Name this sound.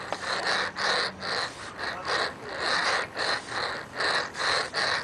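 breathing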